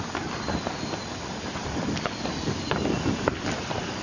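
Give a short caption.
Ground fountain firework spraying sparks: a steady hissing rush full of sharp crackles.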